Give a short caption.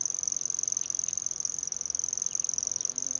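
Common grasshopper warbler singing its unbroken, insect-like reel, a steady high-pitched whirr held without a pause.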